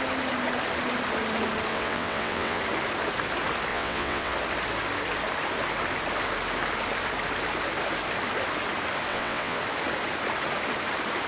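Shallow forest stream rushing and splashing over rocks in a small riffle, a steady, even sound of running water.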